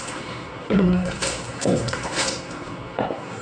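Water splashed onto a window pane to rinse off a homemade cleaner, in a few sudden splashes, with water running and dripping.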